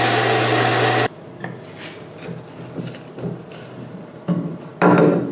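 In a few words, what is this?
band saw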